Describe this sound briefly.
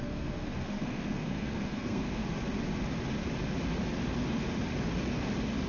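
2022 Volkswagen Golf R (Mk8) heard from inside the cabin on track, its turbocharged four-cylinder under hard acceleration with loud wind and road noise.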